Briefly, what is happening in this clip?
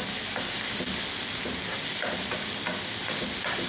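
Chopped onion and ginger sizzling in oil in a non-stick frying pan.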